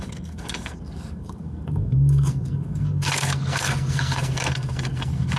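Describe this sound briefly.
Close-up mouth sounds of chewing a crispy fried chicken sandwich, over a low steady hum.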